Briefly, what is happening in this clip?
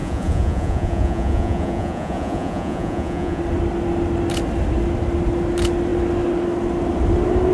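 Boeing 747-400's four jet engines at taxi power: a steady whine over a low rumble as the airliner rolls slowly along the ground.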